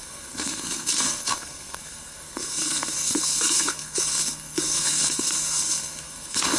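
Rustling and small clicks of gear being handled: a fishing bag rummaged through and a small container taken out and opened, with one sharp click just before the end. A faint steady hum runs underneath from about one and a half seconds in.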